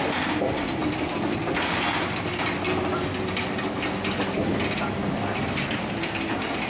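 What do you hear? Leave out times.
DR class 52 steam locomotive (a two-cylinder 2-10-0) standing under steam and hissing steadily.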